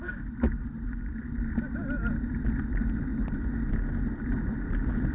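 Steady low rumble of wind and handling noise on a moving camera's microphone while running behind sled dogs on a wet track. There is a single knock about half a second in and a short wavering call about one and a half seconds in.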